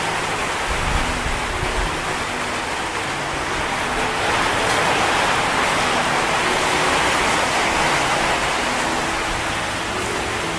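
Heavy rain pouring down, a steady hiss that swells a little midway through.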